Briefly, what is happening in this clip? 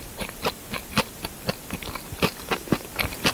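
Close-miked chewing of crispy fried snacks.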